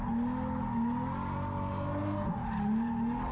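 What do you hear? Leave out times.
Nissan 350Z's V6 engine revving up and dropping back over and over while drifting, with the rear tires squealing in a steady high note through the long slides.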